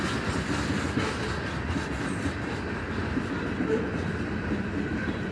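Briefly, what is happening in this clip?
Freight train cars (tank cars and covered hoppers) rolling steadily past: steel wheels rumbling and clattering over the rail joints.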